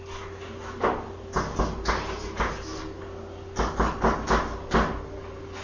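Chalk striking and scraping on a blackboard as an equation is written: about ten sharp taps in two clusters, the loudest around four to five seconds in, over a steady low hum.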